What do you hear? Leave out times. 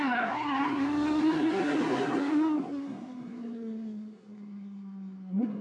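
Car engine revving hard while its tyres squeal and spin in a burnout, the engine note wavering up and down.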